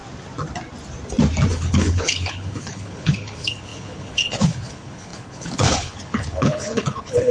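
Irregular thuds and taps of a basketball bouncing and players' footsteps on an outdoor hard court, with a sharper impact about five and a half seconds in. A brief high squeak comes a little past the middle.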